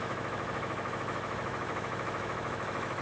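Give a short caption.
Tour boat's engine running steadily, heard on board.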